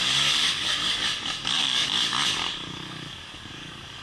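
Off-road motorcycle engine revving up and down under the throttle, with a loud rushing noise over it. It settles to a steadier, quieter run after about two and a half seconds.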